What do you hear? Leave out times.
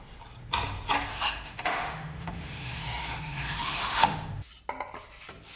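Hand chisel and knife shaving and scraping a beech handle blank held in a vise, in many short, irregular strokes.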